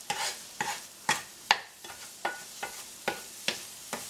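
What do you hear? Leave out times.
Kitchen cooking sounds.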